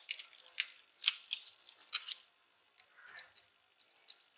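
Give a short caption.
Small screwdriver working the screws of a laptop hard-drive caddy: a scatter of light metallic clicks and scrapes.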